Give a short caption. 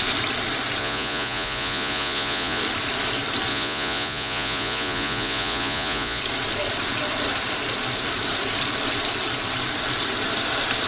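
Battered chicken pieces deep-frying in bubbling hot oil in a pan: a steady, even sizzle.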